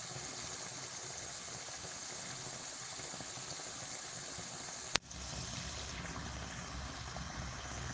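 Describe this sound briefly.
Almond briouats (filo pastry triangles) deep-frying in oil over low heat: a steady, even sizzle of small bubbles.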